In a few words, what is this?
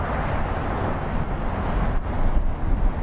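jet engine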